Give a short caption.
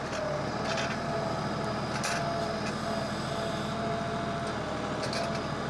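Kioti compact tractor's diesel engine running as the tractor backs away.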